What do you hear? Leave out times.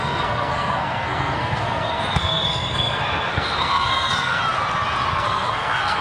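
Volleyball hall din: a steady crowd murmur from many courts, broken by several sharp slaps of the ball being served and played through a rally.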